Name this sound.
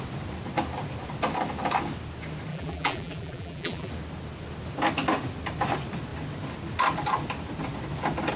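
screwdriver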